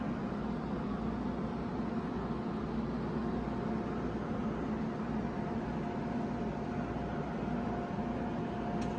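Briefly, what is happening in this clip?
St. Louis MetroLink light rail car standing at a platform with its doors open: a steady hum from its air conditioning and onboard equipment, with a couple of held tones, the higher of which comes and goes.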